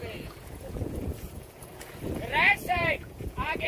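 Wind buffeting the microphone and a low rumble on a moving open boat. A voice rises and falls twice in the second half.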